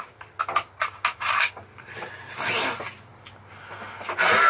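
A toy pistol being handled while its bullets are changed: a quick string of light clicks, followed by rubbing and rattling.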